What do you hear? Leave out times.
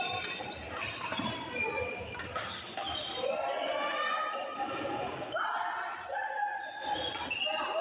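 Busy indoor badminton hall: players' and onlookers' voices echo through the large room, mixed with short squeaks of shoes on the court floor and sharp racket strikes on the shuttlecock.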